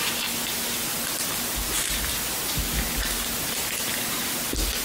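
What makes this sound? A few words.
trading cards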